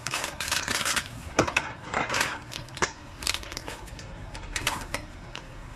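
Clear plastic bag crinkling in the hands, with irregular small clicks and taps of the little plastic toy pieces inside it. In the second half, scissors cut at the bag amid sparser clicks.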